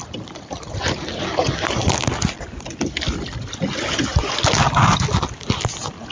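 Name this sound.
water splashing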